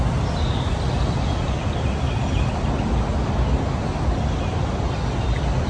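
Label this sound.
outdoor ambience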